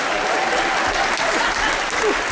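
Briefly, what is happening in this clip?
Audience applauding.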